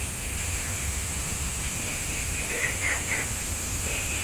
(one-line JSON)
{"title": "青蛙ㄚ婆ㄟ家, 桃米里, Puli Township - Insect sounds", "date": "2015-09-03 19:59:00", "description": "Insect sounds, Frog calls, Traffic Sound", "latitude": "23.94", "longitude": "120.94", "altitude": "463", "timezone": "Asia/Taipei"}